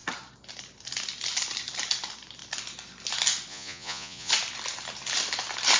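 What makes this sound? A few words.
foil wrapper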